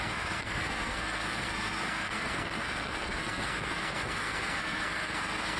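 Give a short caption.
PTS-M amphibious tracked transporter's engine running steadily while the vehicle swims afloat, heard from on board.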